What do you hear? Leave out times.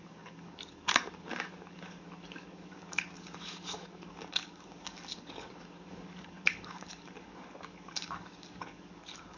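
Close-miked mouth sounds of a man chewing and gnawing meat off fried pork ribs, with scattered wet clicks and smacks. A steady low hum runs underneath.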